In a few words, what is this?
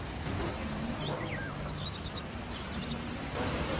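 ambience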